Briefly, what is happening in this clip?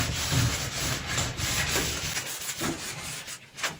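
Scouring sponge scrubbing a soapy electric stove top and its solid hotplates.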